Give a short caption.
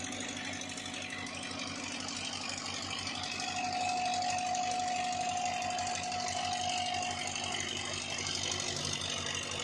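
Old Belarus tractor diesel engine running at a steady speed with a fast, even knocking beat, belt-driving a flour mill.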